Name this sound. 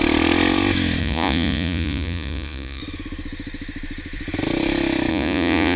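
motorcycle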